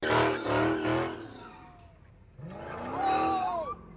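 A Dodge Charger's Hemi V8 revving hard in a burnout, with three quick surges in the first second. It then eases off and builds again near the end, with shifting squealing tones.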